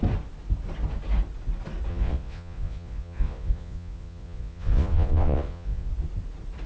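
Irregular soft thumps and knocks from a chihuahua puppy scrambling on carpet and batting a rubber balloon, with a louder cluster of thumps about five seconds in.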